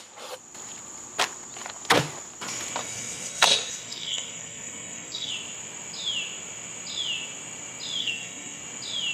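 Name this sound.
power saw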